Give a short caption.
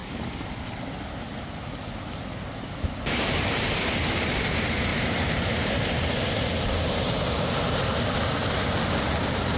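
Steady rush of falling water from a waterfall, a loud, even hiss without rhythm.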